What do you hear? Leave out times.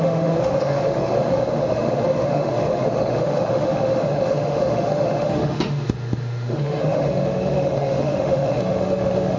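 A metal trimming tool scraping the bottom of a leather-hard clay bowl as it turns on an electric potter's wheel, a steady grating hiss over the low hum of the wheel motor.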